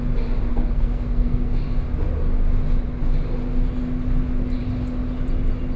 Dongshan Station, Yilan County - In the toilet
In the toilet, The sound of the train traveling through, Binaural recordings, Zoom H4n+ Soundman OKM II